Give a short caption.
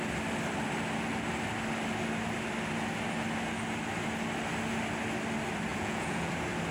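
Plastic film blowing machinery running: the steady mechanical din of an extruder's drive motor and blower.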